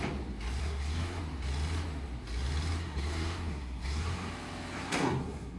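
Heavy diesel engine of a sideloader truck running with a low, uneven rumble. There is a short hiss about five seconds in.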